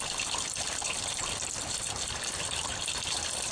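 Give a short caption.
Light rain falling on shallow water: a steady hiss of many small drops, dense and unchanging.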